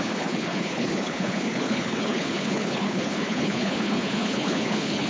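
Steady, even rushing background noise with no distinct sound standing out.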